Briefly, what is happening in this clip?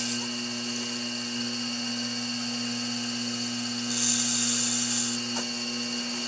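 Electric potter's wheel motor humming steadily as the wheel spins, with a few short scrapes of a wooden tool against the turning clay cup.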